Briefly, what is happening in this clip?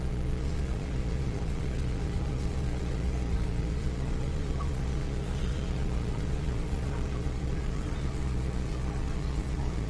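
Steady low hum of an aquarium air pump driving sponge filters, running without change.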